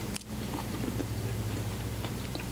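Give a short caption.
Close-miked eating sounds: chewing, biting and wet mouth clicks as two people eat fried chicken wings and cherry tomatoes. Under them runs a steady low hum.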